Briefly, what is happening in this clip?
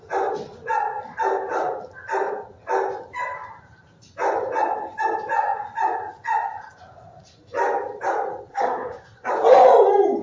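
Barking from dogs in shelter kennels.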